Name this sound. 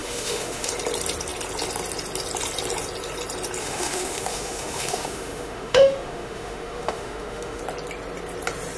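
water pouring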